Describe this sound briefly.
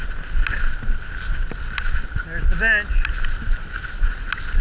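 Skate skis and poles working on groomed snow in a steady stride.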